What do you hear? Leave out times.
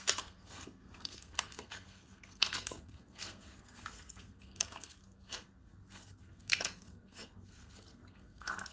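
Slime being squeezed, kneaded and stretched by hand, making irregular wet clicks and pops.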